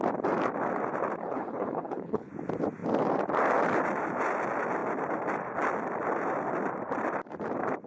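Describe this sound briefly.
Wind buffeting the camera's microphone.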